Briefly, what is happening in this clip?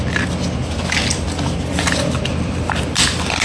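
Plastic of a Kinder Joy egg crinkling and crackling as its sealed toy half is peeled open and the plastic toy parts are handled.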